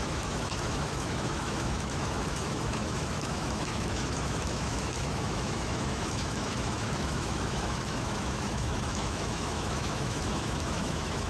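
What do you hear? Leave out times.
Heavy rain falling steadily and pattering on hard surfaces, with scattered sharper drop ticks.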